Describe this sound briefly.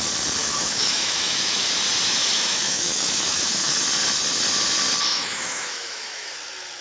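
DeWalt angle grinder switched on after a few light clicks, grinding down the tack welds on a steel pipe.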